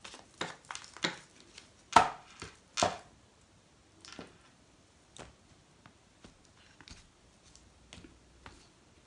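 A small deck of Lenormand (cigano) playing cards being shuffled by hand and cards laid down on a wooden table: a run of irregular soft clicks and slaps, the loudest two about one and a half and two and a half seconds in, sparser in the second half.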